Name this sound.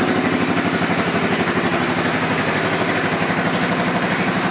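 motorcycle engine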